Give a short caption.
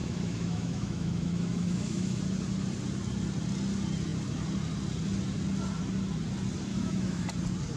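Steady low drone of a running engine.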